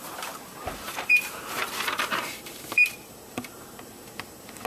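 Electric oven's push-button control panel beeping as it is set to preheat: two short high beeps about a second and a half apart. Soft button taps and rustling come between them.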